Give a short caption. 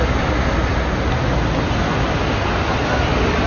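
Steady street traffic ambience: a continuous low rumble of passing vehicles with an even hiss over it.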